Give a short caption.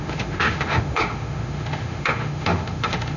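Snow shovel working fresh snow.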